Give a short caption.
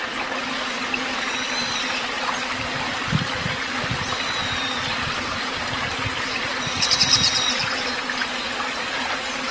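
Steady outdoor ambience, an even hiss like running water or insects.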